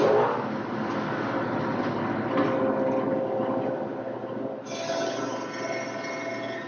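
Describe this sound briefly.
Thickness planer running and cutting zebrawood boards down to an even thickness.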